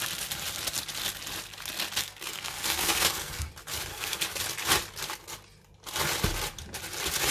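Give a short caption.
Clear plastic bag crinkling and rustling as it is handled and pulled off a pair of boxing gloves.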